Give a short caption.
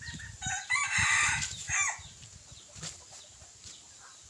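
Red junglefowl decoy roosters crowing.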